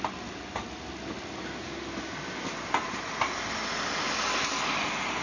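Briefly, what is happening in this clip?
Newag SA-138 diesel railbus running slowly past on a shunting move. The noise of its engine and wheels grows as it comes near, and its wheels click over rail joints and points.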